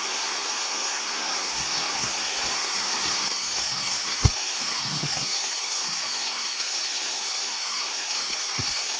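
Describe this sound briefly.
Waterfall rushing: a steady hiss of falling water.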